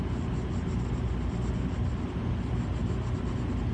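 F graphite pencil rubbing on paper, shading an area in with steady scratchy strokes.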